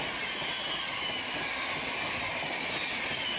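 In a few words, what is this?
passing train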